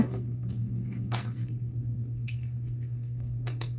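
A few sharp plastic clicks and taps as a mini heat press is set down on its plastic base and a warm acrylic keychain blank is picked up and handled, several in quick succession near the end, over a steady low hum.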